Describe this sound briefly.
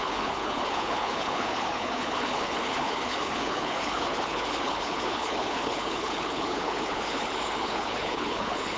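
Trains running past on the track: a steady rumble of wheels on rail.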